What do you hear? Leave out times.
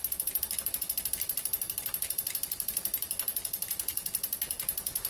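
Bicycle rear freehub ratcheting as the wheel spins freely.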